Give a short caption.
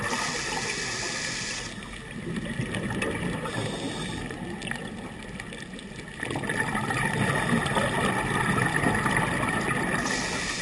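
Scuba diver's regulator breathing underwater.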